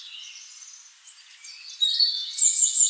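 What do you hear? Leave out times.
Small birds chirping and trilling in overlapping high-pitched phrases that come in louder and quieter bouts.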